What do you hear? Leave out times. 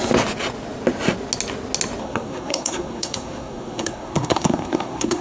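Typing on a MacBook Pro laptop keyboard.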